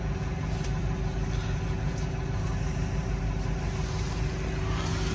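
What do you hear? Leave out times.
Diesel tractor engines running steadily, heard from inside a tractor cab as a low, even hum.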